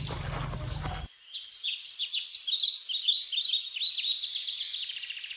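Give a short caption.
Many birds chirping in a dense chorus of quick, short, high calls.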